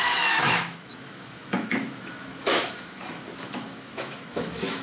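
Black+Decker 12V cordless drill driving a screw into a pine bed slat, its motor whining with a wavering pitch for under a second before stopping. A few sharp knocks follow, the loudest about two seconds in.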